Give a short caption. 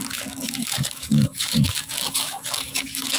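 A puppy gnawing a bone: a steady run of crunching, tearing clicks.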